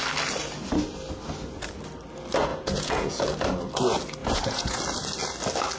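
Trading cards and pack wrappers being handled on a tabletop: a series of irregular taps and clicks, busiest between about two and a half and four seconds in.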